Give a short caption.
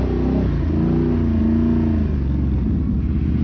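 ATV engine running and revving, its pitch rising and falling repeatedly.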